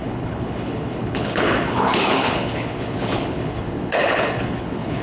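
A few sharp smacks, two close together and then a third, each trailing off in a large echoing hall, followed by a longer scuffing rush: a ball being thrown and caught, smacking into a glove.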